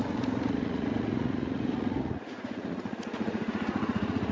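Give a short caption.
ATV (four-wheeler) engine running under way.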